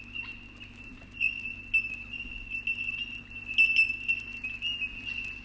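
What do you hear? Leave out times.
A chorus of bell miners (bellbirds) calling: many sharp, metallic 'ting' notes overlapping into a steady high ringing like sleigh-bells.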